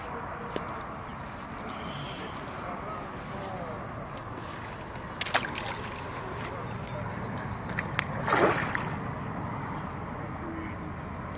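A hooked carp thrashing at the surface near the bank, with a short splash about eight and a half seconds in, over steady outdoor background hiss. A sharp click comes about five and a half seconds in.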